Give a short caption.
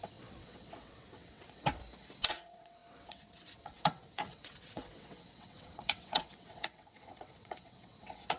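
Sharp clicks, taps and scrapes of a flat screwdriver prying the vulcanized-on top off a Subaru EA82 bimetallic cold-start air bypass valve. The clicks are scattered.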